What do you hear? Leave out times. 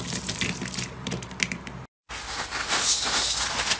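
Crunchy clear slime squeezed in a hand, crackling with many small clicks. After a brief cut, star-shaped sequins are poured from a plastic bag into a glass bowl of clear slime with a hissing rustle that fades off.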